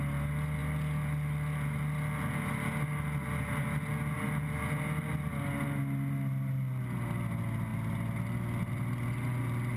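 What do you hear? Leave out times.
Stand-up jet ski's engine running steadily under way, with water spray hissing against the hull.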